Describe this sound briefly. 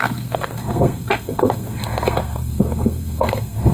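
Glue squeezed from a plastic squeeze bottle into a plastic bowl: faint irregular clicks and short soft sputters from the bottle and the pouring glue.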